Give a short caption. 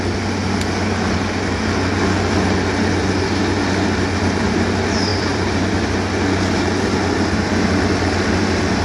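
Small 7.2-volt DC motor spinning a plastic fan inside a cardboard housing, a steady buzzing hum.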